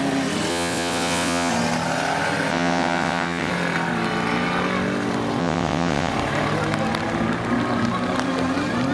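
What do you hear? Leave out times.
Several stripped-out small hatchback race cars' engines revving hard, their pitch rising and falling as they race and slide on a muddy track.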